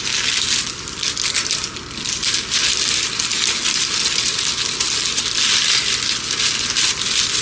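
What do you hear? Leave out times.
Disposable plastic gloves crinkling and rustling as hands press and spread cooked rice over a sheet of dried seaweed.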